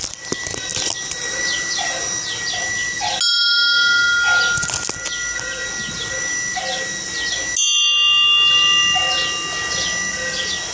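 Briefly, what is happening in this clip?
Church bells tolling a death knell (toque de difunto).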